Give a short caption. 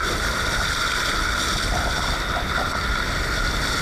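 Wind buffeting and water splashing around a sea kayak paddled through choppy water: a low rumble and a steady hiss, broken by scattered short splashes.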